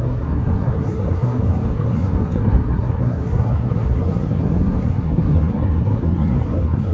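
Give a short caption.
Steady low road and engine rumble heard inside a passenger car's cabin at highway speed.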